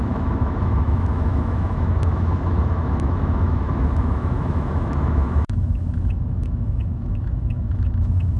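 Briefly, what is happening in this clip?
Car road noise heard from inside the cabin at freeway speed: a steady low rumble with tyre and wind hiss.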